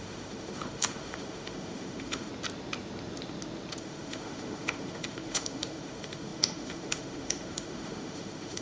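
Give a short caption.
Himalayan kitten suckling milk from a feeding bottle's teat: soft, irregular little clicks and smacks of its mouth, over a steady low background hum.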